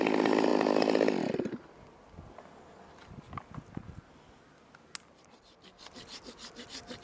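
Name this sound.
chainsaw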